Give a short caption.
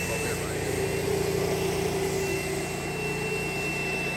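Steady engine hum, a motor running at an even speed.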